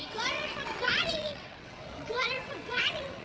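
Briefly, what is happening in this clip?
Children's high-pitched voices calling out and squealing in a bowling alley.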